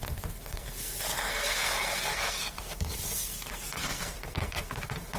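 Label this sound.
fingernails on paper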